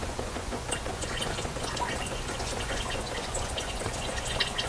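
Brake fluid trickling and dripping from the split front brake caliper of a Unimog U3000 into a plastic catch jug: a steady trickle with scattered small drip ticks.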